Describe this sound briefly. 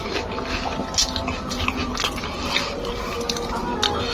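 Close mouth sounds of a man chewing a mouthful of rice, boiled tofu and boiled egg.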